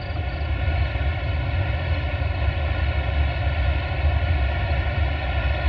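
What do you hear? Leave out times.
CFR 060-DA (LDE2100) Sulzer diesel-electric locomotive working hard under load as it hauls a tanker freight train up a steep grade: a steady engine drone with a whine above it, growing gradually louder as the train approaches.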